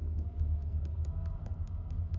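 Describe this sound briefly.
A steady low hum under a fast, even ticking.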